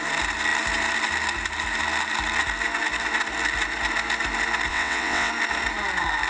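Panasonic 3-in-1 juicer-blender running at full speed, blending milk, pineapple chunks and ice to crush the ice. Its motor pitch falls near the end as it winds down.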